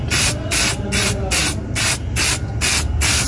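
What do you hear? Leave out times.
Aerosol spray paint can spraying a metal spear shaft.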